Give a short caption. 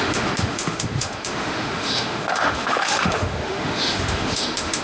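Sharp bonsai scissors snipping twigs and leaves from an elm bonsai: a run of quick, crisp clicks.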